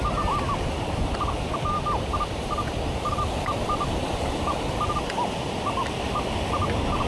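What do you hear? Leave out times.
Minelab Manticore metal detector giving many short, high beeps at irregular spacing, a few of them sliding down in pitch, over a steady rush of surf and wind on the microphone.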